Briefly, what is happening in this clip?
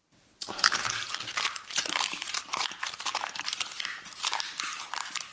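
Crinkling and tearing of thin packaging as a jar of loose face powder is unwrapped and its seal torn off. It comes in several spells of dense crackle separated by short pauses.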